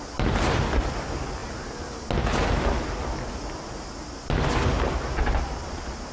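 Aerial firework shells bursting in sequence: a sharp boom about every two seconds, four in all, with smaller bangs in between, each boom trailing off into a fading rumble.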